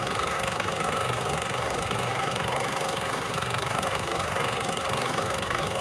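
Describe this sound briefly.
A steady, unchanging mechanical drone like an idling engine, holding one even level and pitch throughout.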